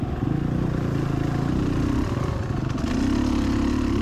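Beta X-Trainer 300 single-cylinder two-stroke dirt bike engine running on the trail. The revs ease off briefly past the middle, then rise again near the end.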